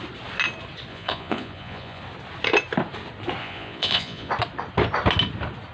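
Irregular metal clinks and light knocks as the aluminium crankcase of a Bajaj CT 100 motorcycle engine is wiped with a rag and turned over by hand, with the loudest few knocks near the end.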